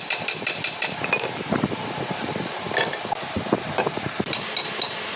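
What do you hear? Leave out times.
Hammer tapping with a bright, clinking metallic ring.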